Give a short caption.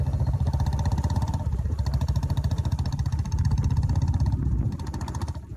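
Royal Enfield Bullet's single-cylinder engine, heard up close at the silencer while the bike is ridden.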